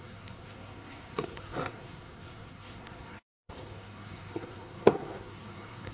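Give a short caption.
Steady low room hum with a few short knocks and clicks.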